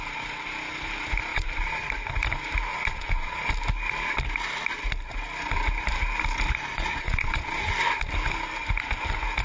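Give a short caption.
Honda CRF450X dirt bike's single-cylinder four-stroke engine running steadily under way, mixed with heavy wind buffeting on the microphone. Frequent small knocks and rattles come from the bike jolting over the rough dirt track.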